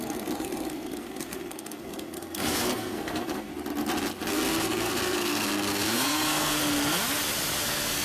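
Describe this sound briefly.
Drag-racing car engines idling steadily at the starting line.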